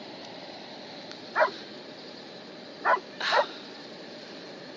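A dog barking: three short barks, one about one and a half seconds in and two close together about three seconds in, over steady wind noise on the microphone.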